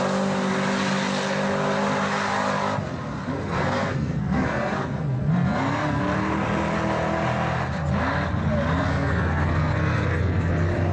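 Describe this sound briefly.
Engine of the Punisher Chevy mega truck revving up and down over and over as it drives through deep mud.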